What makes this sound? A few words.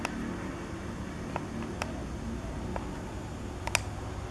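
button clicks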